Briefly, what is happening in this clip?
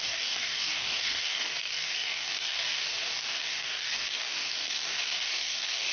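Bacon sizzling in a cast iron skillet over wood-fire coals.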